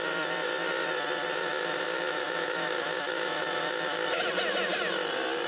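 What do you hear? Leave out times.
2002 Arctic Cat ZR 600 EFI snowmobile's two-stroke twin running steadily.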